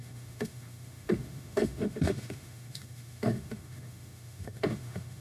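Scattered light clicks, taps and rubs of hands picking at a laptop to fish out a fallen strand of wire, a dozen or so short separate sounds with brief quiet between them.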